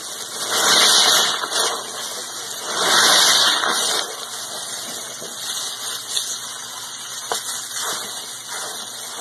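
Sponge soaked in sudsy cleaning solution being squeezed: two loud, wet gushing squeezes about two seconds apart, then quieter squishing of the suds, with a single sharp click later on.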